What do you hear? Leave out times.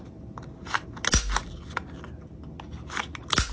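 Handheld corner rounder punch snapping through a paper card as its corners are rounded.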